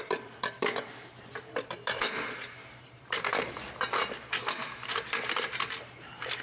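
Metal clinks and taps as a steel clutch drum is turned and wiggled down over the shaft splines inside a 700R4 transmission case, with one sharper knock about two seconds in.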